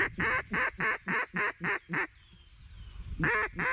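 Hand-blown duck call sounding two runs of evenly spaced quacks, about eight in the first and the second starting about three and a half seconds in, used to call ducks in to the decoys.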